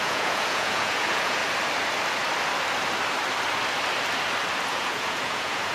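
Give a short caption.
Heavy thunderstorm rain falling in a steady hiss.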